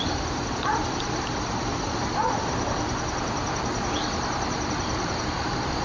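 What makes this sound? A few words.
insects and birds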